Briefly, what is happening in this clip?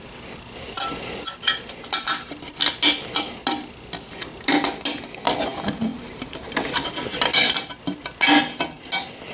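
Metal-on-metal clinks and clicks as a metal skid plate and its brackets and spacers are worked onto a motorcycle's center stand tube and studs by hand.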